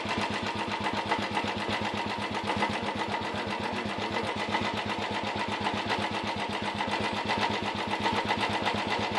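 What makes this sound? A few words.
motorcycle engine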